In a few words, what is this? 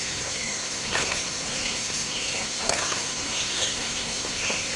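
water lapping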